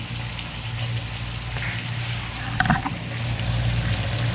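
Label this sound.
frying pan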